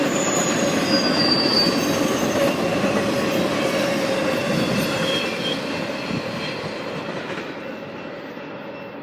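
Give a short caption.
Freight cars of an intermodal train, loaded with highway trailers, rolling past.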